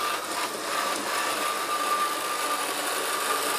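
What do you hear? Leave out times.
Remote-control 1/6 scale Sherman tank chassis driving: its electric drive motors and gearboxes whine steadily over the running noise of the tracks, breaking off briefly a few times.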